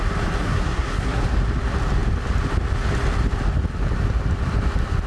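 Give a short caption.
Wind buffeting the microphone: a steady low rumble whose loudness flutters rapidly.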